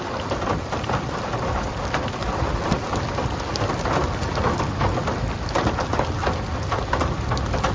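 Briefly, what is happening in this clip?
Steady rain falling.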